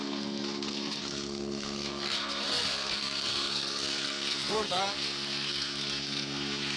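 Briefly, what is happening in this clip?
AG-1400 branch chipper running and shredding dried bay laurel branches into chips: a steady hum under a hiss.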